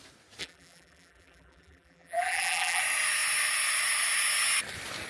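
FLEXTAILGEAR battery mini air pump switched on at the valve of a Naturehike inflatable sleeping mat, a steady loud whirring hiss as it blows air in; it starts suddenly about one and a half seconds in, its pitch rising a little as the motor spins up, and drops quieter about a second before the end. Before it, faint rustling of the mat fabric.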